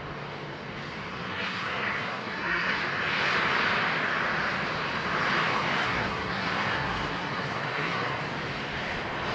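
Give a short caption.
Boeing 737-800's CFM56-7B turbofan engines running at low taxi thrust as the airliner taxis past.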